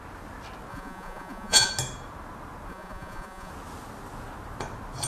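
A stainless-steel mesh strainer set down into a glass mixing bowl: one sharp clink about one and a half seconds in with a brief ringing of the glass, then two light taps near the end.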